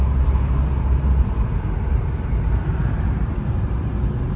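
Steady road and engine noise of a car driving: a low rumble under an even hiss.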